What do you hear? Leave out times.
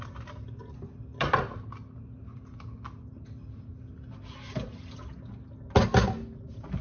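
Kitchen tap running as a green bell pepper is rinsed under it.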